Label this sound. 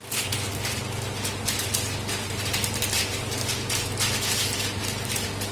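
plastic sheet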